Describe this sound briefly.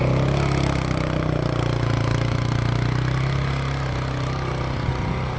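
Kymco MXU ATV engine running under load as the quad ploughs and slides through deep snow, its revs rising and falling, loudest a few times.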